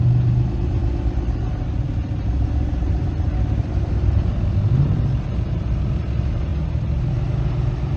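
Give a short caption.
Engine of a lifted Ram pickup rock crawling up a steep ledge, revving in repeated rising and falling pushes.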